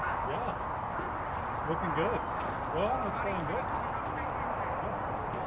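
Distant shouted voices: a few rising-and-falling calls about one and a half to three and a half seconds in, over a steady rushing background noise.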